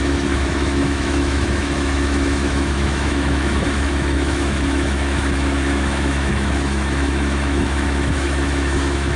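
Boat engine running at a steady speed while underway, a steady low drone, with water rushing and splashing along the hull.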